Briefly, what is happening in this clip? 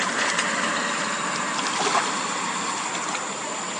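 Shallow water flowing and gurgling over stones in a clogged drain channel, with splashes and scattered sharp clicks as weeds and debris are pulled out of the water by hand.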